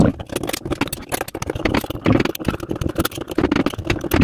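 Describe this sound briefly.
Side cutters snipping and nibbling away the thin metal screw base of an LED bulb: a run of small irregular clicks and crunches, with a few sharper snips among them.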